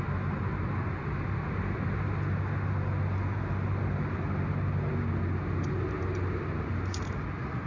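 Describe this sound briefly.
Steady road traffic rumble.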